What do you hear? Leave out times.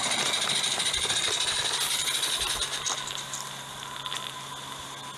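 Accucraft Ruby live-steam garden-railway locomotive running: a steady hiss of steam with fast chuffing.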